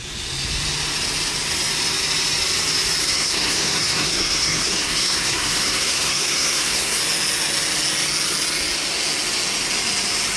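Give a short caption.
Angle grinder running steadily with a hissing grind as a TIG tungsten electrode is sharpened against its disc, in place of a proper tungsten sharpener.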